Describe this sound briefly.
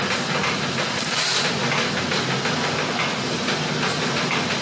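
Large burner flame on a glassworking lathe, hissing steadily, with scattered clicks and knocks from the lathe.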